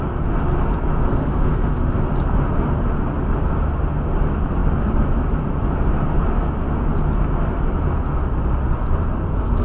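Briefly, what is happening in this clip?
Steady drone of a car driving at about 70 km/h, heard inside the cabin: engine and tyres on asphalt.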